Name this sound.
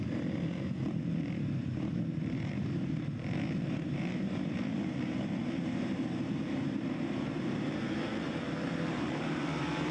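motorcycle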